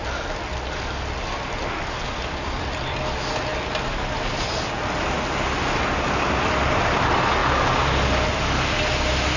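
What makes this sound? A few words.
traffic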